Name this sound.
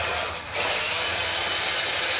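RC truck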